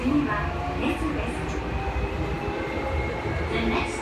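Chiyoda Line subway train running, heard from inside the car: a steady low rumble of wheels and running gear.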